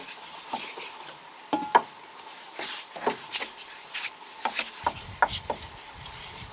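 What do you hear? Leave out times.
Paintbrush strokes rubbing and tapping on a wooden pole railing, with irregular light clicks and knocks.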